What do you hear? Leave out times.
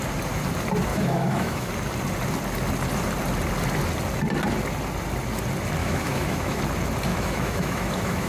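Squid in a thick sauce simmering in a pan with a steady sizzle, while a metal spatula stirs it and knocks against the pan about a dozen times at irregular intervals.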